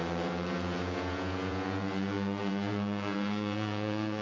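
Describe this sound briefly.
DHC-6 Twin Otter's twin PT6A turboprop engines and propellers running, heard from inside the aircraft, their pitch rising slowly and steadily as the power comes up.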